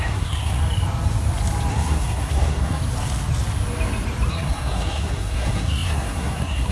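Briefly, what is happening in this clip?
Rural outdoor ambience: small birds chirping on and off, a steady high-pitched pulsing buzz, and a low rumble underneath.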